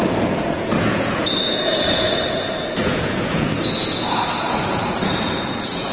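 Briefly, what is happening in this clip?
Indoor basketball game in a large echoing gym: the ball bouncing on the court, short high-pitched sneaker squeaks coming and going throughout, and players' distant voices.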